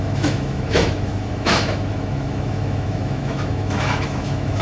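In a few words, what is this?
knocks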